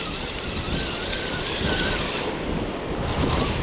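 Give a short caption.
Sea surf washing steadily, with wind buffeting the microphone.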